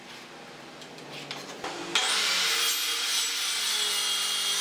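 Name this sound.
circular saw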